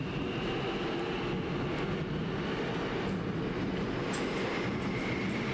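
Seoul Subway Line 7 electric train running past at speed: a loud, steady rumble of wheels on rail with a motor whine over it. There are a few sharp clicks about four seconds in, and a new whine rising slowly near the end.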